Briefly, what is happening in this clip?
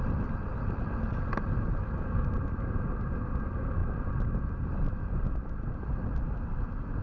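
Steady wind rumble and road noise on a bicycle-mounted camera's microphone while riding, with a few faint clicks or rattles now and then.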